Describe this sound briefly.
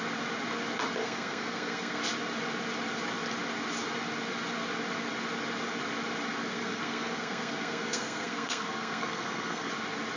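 Steady electrical hum of a TIG welding setup at work on cast aluminum, with a few sharp clicks.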